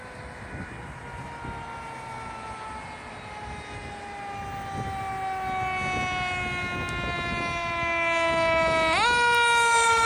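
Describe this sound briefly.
Fire engine siren wailing as the pumper approaches and passes. Its pitch falls slowly.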